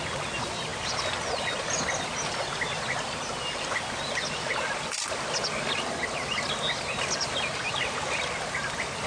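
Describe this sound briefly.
European bee-eaters calling.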